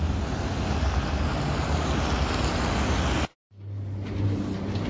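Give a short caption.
Wind rushing over a phone microphone with road traffic passing.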